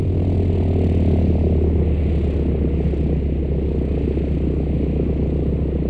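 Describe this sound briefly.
Rolls-Royce Merlin V-12 piston engine of a Hispano Buchon fighter passing overhead, its pitch falling as it goes by.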